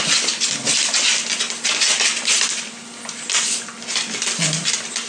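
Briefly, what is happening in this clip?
Dogs scuffling in a play fight.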